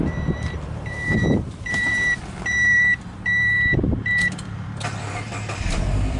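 A car's warning chime beeps six times, a little faster than once a second. The starter then cranks briefly, and the Subaru Impreza WRX STI A-Line's EJ25 turbocharged flat-four catches about five and a half seconds in and settles into a steady low idle.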